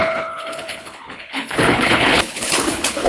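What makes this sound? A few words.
pigeon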